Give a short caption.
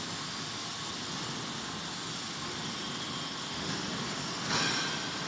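Factory-floor noise in a robotic welding workshop.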